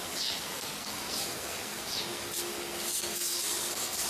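Black paper yarn rasping as it is drawn through crocheted paper-yarn stitches with a needle: a few faint short squeaks in the first two seconds, then a longer scratchy pull a little past the middle.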